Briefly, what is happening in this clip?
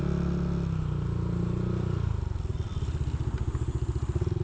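Motorcycle engine running as it is ridden at low speed, with a heavy low rumble and noise on the microphone.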